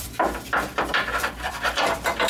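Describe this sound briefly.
Metal clinking and clicking of steel bolts, nuts and tools as the transmission crossmember and mount nuts are fitted and started by hand.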